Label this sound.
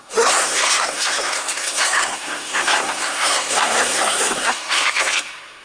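air blow gun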